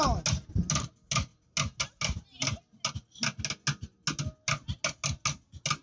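Improvised lamp drum played in a fast, uneven run of sharp hits, about four or five a second. A brief voice cries out right at the start.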